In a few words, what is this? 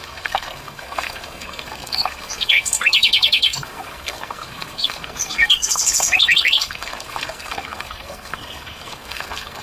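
nightingale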